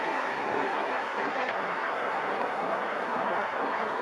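Steady rushing wind over the microphone mixed with the tyre and traffic noise of a car moving at highway speed through a road tunnel.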